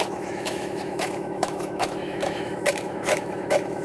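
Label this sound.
aluminium foil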